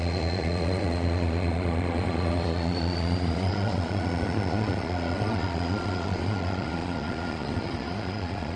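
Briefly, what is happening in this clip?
Diesel locomotive hauling a passenger train out of a station at close range: a loud, steady low engine drone over wheel and rail noise.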